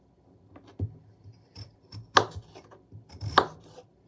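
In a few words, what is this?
knife chopping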